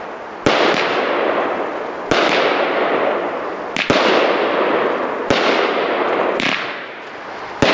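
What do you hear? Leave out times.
A 16-shot consumer firework cake firing shot after shot.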